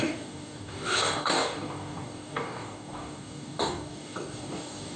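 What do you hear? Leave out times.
Portable toy gramophone being taken apart and packed away by hand: scattered clicks, clinks and light knocks as the metal sound-box arm and horn are set down on a wooden table and the record is lifted off and stowed in the case.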